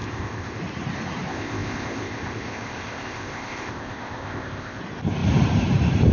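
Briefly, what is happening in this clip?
Storm surf on a rough sea with wind, a steady hiss of foaming water.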